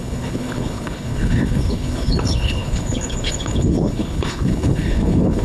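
Tennis balls struck by rackets and bouncing on a hard court during a warm-up rally: a few sharp pops in the second half. A bird chirps around the middle.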